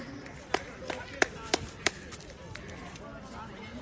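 Distant shouting voices at an outdoor football match, with five sharp hand claps at an even pace of about three a second from just under a second in.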